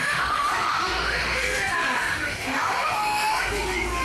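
A crowd of young children talking and calling out all at once, many high voices overlapping without a break.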